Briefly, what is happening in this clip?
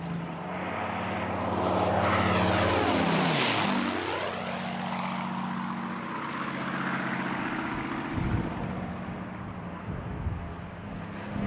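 The de Havilland Mosquito's twin Rolls-Royce Merlin V-12 engines and propellers pass at high speed several times. The engine note swells as the aircraft comes in and drops in pitch as it goes by.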